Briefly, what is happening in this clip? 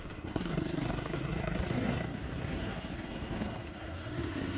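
Enduro dirt-bike engine being revved up and down in short throttle bursts while crawling over rocks.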